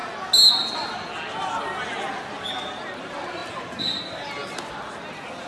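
Spectators talking in a gym, with a short, loud referee's whistle blast about half a second in and two shorter, fainter whistle blasts around two and a half and three and a half seconds in.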